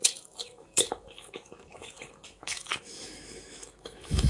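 Close-miked eating of hot-smoked red sea perch: chewing with several sharp, crunchy clicks, and a dull low thump near the end.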